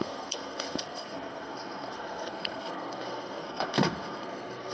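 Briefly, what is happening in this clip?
Scattered metallic clinks and knocks of parts and tools being handled while the rear panels are stripped off a motorcycle.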